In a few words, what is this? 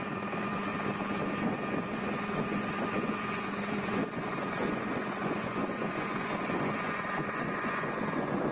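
helicopter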